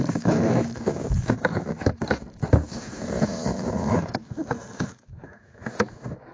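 Hands handling and scraping an action figure's cardboard box and clear plastic window, a busy run of crinkles, taps and clicks that thins out to scattered clicks for the last few seconds.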